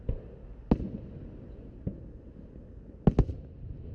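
Aerial fireworks shells bursting in the sky: a series of about five sharp booms, the loudest a quick double bang about three seconds in.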